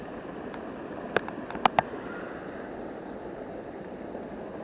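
Steady rushing of river water, with a few sharp clicks just under two seconds in.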